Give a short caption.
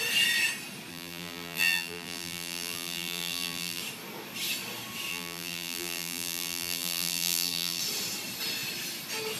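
Loaded coal hopper cars rolling past.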